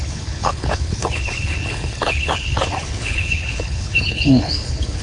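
Outdoor sounds close to a pair of macaques: scattered light clicks and rustles, a thin high whistle-like tone on and off in the middle, and one short pitched call about four and a half seconds in, the loudest sound, over a steady low rumble.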